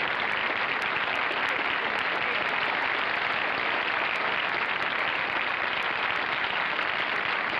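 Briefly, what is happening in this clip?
Studio audience applauding steadily and without a break.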